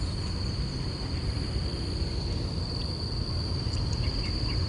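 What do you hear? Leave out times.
A steady high-pitched insect drone runs without a break over a constant low rumbling noise.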